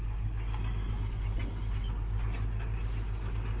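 Steady low engine drone, heard from inside a vehicle's cab.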